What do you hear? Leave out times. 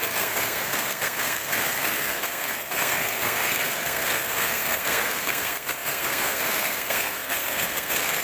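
Heavy rain falling steadily on wet paving and puddles: a dense, even hiss full of fine spattering ticks, with no thunder.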